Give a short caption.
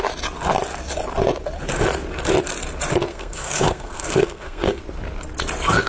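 Small chunks of hard clear ice crunched between the teeth in a steady rhythm of bites.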